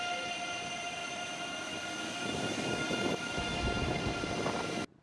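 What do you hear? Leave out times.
Deutsche Bahn ICE 3 high-speed electric train rolling slowly past along the platform.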